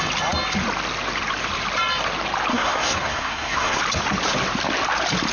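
Shallow seawater lapping and trickling around floating ice floes, with small splashes, a few sharp knocks and brief bits of voice.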